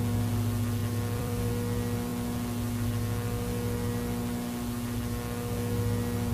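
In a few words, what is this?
electrical hum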